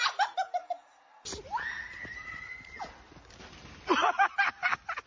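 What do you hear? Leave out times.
A person laughing in quick bursts that fall in pitch.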